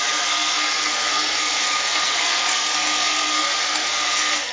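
Hair dryer blowing steadily with a high whine, drying contact cement on foam finger tubes. Near the end it is switched off and spins down.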